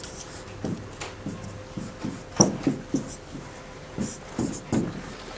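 Marker pen writing on a whiteboard: a faint, irregular series of short strokes and taps as an equation is written out.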